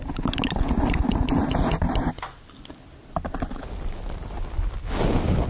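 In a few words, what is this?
mouth sounds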